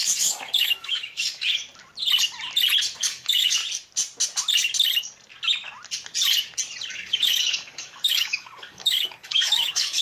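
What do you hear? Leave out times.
Budgerigars warbling and chattering: a fast, nearly continuous run of chirps, clicks and squawks.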